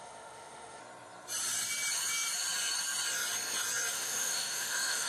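Bench grinder spinning with a steady hum, then about a second and a half in a small steel gusset is pressed against the wheel and it grinds loudly and steadily, trimming the piece down to size.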